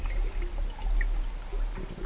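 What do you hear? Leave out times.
Scuba diver breathing underwater through a regulator.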